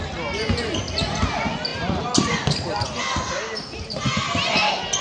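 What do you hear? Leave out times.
A basketball being dribbled and bouncing on a hardwood gym floor, with repeated sharp thumps throughout. Voices of players and spectators call out and chatter, all echoing in a large gym.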